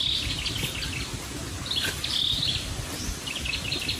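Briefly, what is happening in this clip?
Forest birds chirping in three or four short runs of quick high notes, over a steady low background rush.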